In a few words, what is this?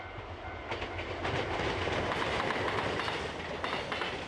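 freight train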